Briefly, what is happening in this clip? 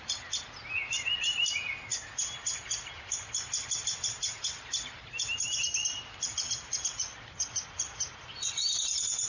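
Recorded downy woodpecker calls.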